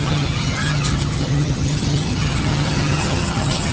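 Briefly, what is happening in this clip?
Electric 1/10-scale RC touring cars racing around an asphalt track, with a steady low rumble beneath.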